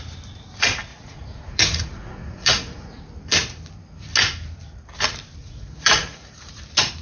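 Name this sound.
hoe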